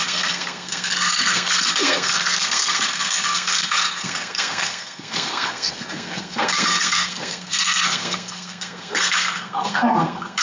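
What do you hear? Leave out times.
A handheld reacher-grabber tool clicking and clanking against a metal fire extinguisher on a hard floor as it is poked and prodded: scattered sharp metallic clanks and rattles, with a faint steady hum underneath.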